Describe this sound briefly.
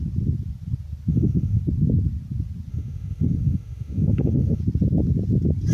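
Wind buffeting the microphone.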